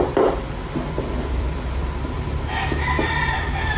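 Two sharp knocks of tableware on a wooden table just after the start, then a rooster crowing in one drawn-out call lasting over a second near the end.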